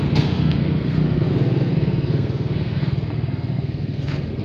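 An engine running steadily, a low hum with a few faint clicks over it.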